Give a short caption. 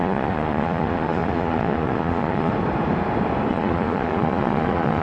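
Highway traffic flowing steadily: many vehicles' tyre and engine noise blended into one continuous, even wash of sound.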